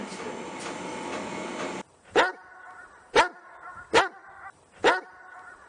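A steady hiss for about two seconds, then a dog barking, single barks about once a second, six times.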